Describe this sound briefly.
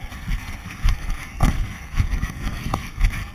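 Footfalls of a referee running on a hardwood gym floor, heard through a camera worn on his body.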